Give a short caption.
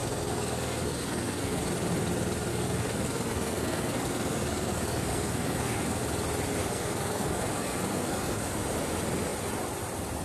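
Miniature class 31 locomotive running steadily, heard from the cab: a constant low hum over the noise of the train on the move.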